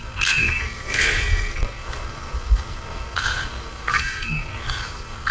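Footsteps on a dirt path, a step about every second, over a steady low rumble.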